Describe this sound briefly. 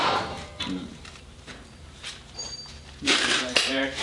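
Metal clinks and knocks from a MIG welding gun and steel clamps being handled on a steel welding table.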